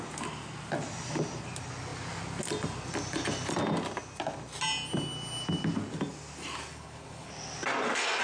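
Sharp plastic clicks and light knocks of wiring-harness clips being prized loose with a trim tool and the harness being handled, with a louder rush of noise lasting under a second about seven and a half seconds in.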